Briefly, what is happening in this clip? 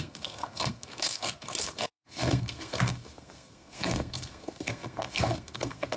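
Hands squeezing and kneading slime.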